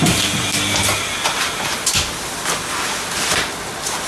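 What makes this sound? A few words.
washing machine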